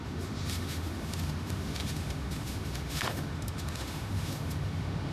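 Low, steady motor-vehicle rumble with scattered light clicks and one sharper click a little past the middle.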